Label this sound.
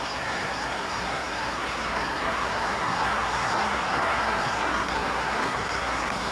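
insect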